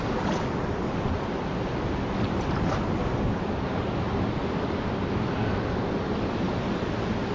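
Steady wash of Pacific surf breaking at a river mouth, mixed with wind on the microphone. A few faint clicks come about half a second in and again around two and a half seconds in.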